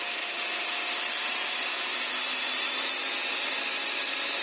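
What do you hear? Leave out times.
RC car's RS540 Sport Tuned brushed electric motor and drivetrain, running with no load. A few short throttle blips come first.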